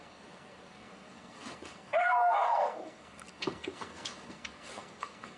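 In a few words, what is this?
dog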